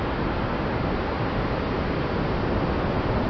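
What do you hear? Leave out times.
Steady rushing wind noise of airflow over the onboard camera of a large-scale model biplane in flight, with a faint steady tone underneath.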